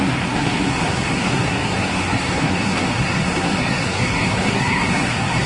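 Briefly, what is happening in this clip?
Fieldking tracked multi-crop combine harvester running steadily while cutting paddy rice, a constant loud drone with a steady whine.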